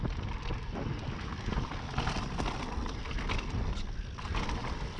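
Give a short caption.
A Specialized Demo Expert downhill mountain bike ridden fast down a dirt trail: tyres rolling over dirt and loose leaves, wind rushing over the microphone, and the bike rattling with many sharp knocks over bumps.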